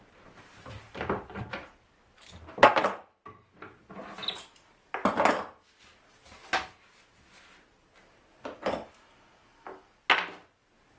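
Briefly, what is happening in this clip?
Wooden knocks and clacks as a spruce soundboard and a wooden block are handled and set down on a wooden bench.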